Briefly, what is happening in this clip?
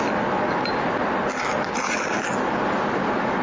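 A small metal spoon scraping and clinking against a cup and the glass neck of a conical flask as baking soda is spooned in, with a few light ticks.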